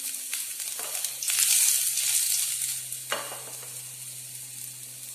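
Chopped garlic sizzling in hot oil in a stainless steel pan, the hiss swelling about a second in, then dying down.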